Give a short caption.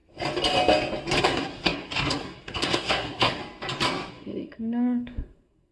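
Wire dishwasher racks sliding and rattling, with steel pots and pans clinking against each other, in two spells of clatter separated by a brief pause.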